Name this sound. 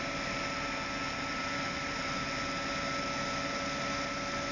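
circular saw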